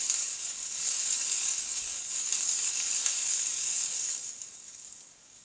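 Flux and molten solder sizzling under a hot soldering iron tip as a solder bead is run along the copper-foiled seam of a stained glass panel. A steady high hiss that fades out about four seconds in.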